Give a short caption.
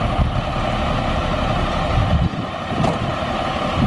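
Rollback tow truck's engine running with its hydraulic pump engaged, a steady whine over the engine as the flatbed is tilted and slid back, with occasional clunks from the bed and its rails.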